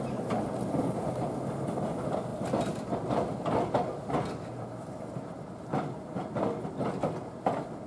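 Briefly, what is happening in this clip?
Melbourne W6-class tram rolling along the track, its wheels rumbling with repeated clicks and clacks.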